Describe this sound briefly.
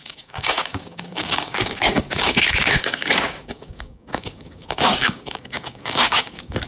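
Wrapping being torn and peeled off a toy capsule ball, in ragged, irregular bursts of tearing and crinkling.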